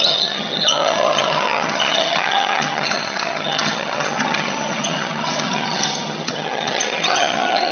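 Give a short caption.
A basketball game on a hardwood court in a large, echoing hall: the ball bouncing, sneakers squeaking and players calling out.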